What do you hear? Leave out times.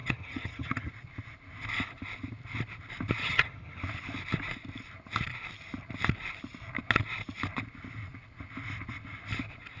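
Water lapping and gurgling around a small fishing boat, with irregular rustles and knocks from handling the fly rod and line close to the microphone.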